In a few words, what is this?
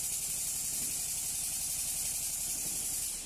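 compressed air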